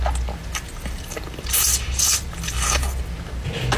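Close-miked eating of boiled crawfish: wet sucking and slurping, with two short, louder slurps about two seconds in and small chewing clicks between.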